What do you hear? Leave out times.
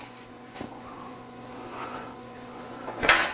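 Hands handling a microphone cable and its packaging.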